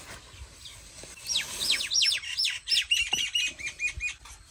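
A songbird singing: about one and a half seconds in, a run of quick downward-sweeping notes, then a string of short repeated notes at one pitch. Faint knocks come near the start and near the end.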